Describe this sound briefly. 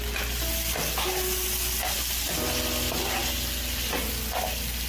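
Pork belly pieces with minced onion and garlic sizzling in oil in a frying pan as a spoon stirs them, with frequent sharp clicks and scrapes of the spoon against the pan.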